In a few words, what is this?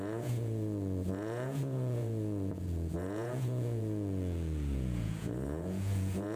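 car exhaust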